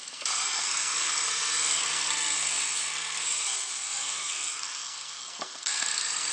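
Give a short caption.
Electric miter saw cutting through a stack of pine boards, several cuts in a row, each with a steady high whine from the blade and motor.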